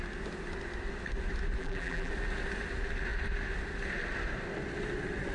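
Steady low rumble of moving air that swells and eases, over a constant hum.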